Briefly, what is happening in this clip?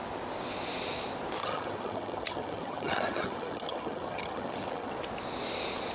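A few light, sharp clicks of a steel knife tip striking a freshly carved green nut and the log under it.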